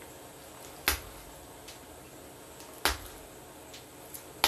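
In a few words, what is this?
knife blade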